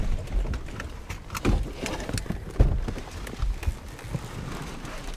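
Irregular footsteps and knocks, with a few sharper thumps among them.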